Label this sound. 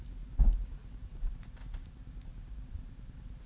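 table handling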